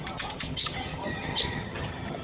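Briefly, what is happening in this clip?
A series of short, sharp clicks and clinks, about a dozen.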